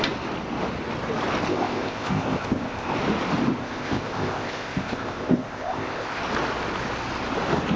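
A wooden motor launch's engine running as it pulls away from the dock, mixed with water lapping and splashing and wind buffeting the microphone.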